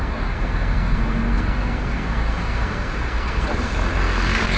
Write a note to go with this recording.
walking in the street, Binaural recording, Zoom H6+ Soundman OKM II